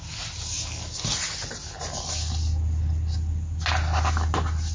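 Paper pages of a hardcover picture book rustling and sliding as they are turned and handled, with a sharp tap about four seconds in.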